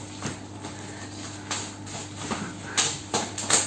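Plastic parcel wrapping rustling and crinkling as it is handled and pulled at, in a few short bursts, the loudest ones close together near the end, over a faint steady hum.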